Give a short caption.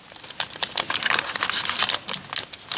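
Plastic courier mailer envelope being torn open by hand along its sealed edge, with irregular crackling, crinkling and tearing rustles throughout.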